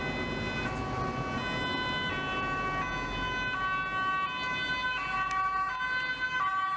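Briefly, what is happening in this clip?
Ambulance two-tone siren, loud, switching back and forth between a high and a low pitch.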